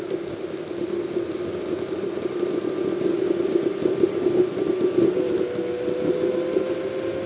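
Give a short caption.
Steady drone of a car's engine and tyres at highway speed, heard from inside the cabin.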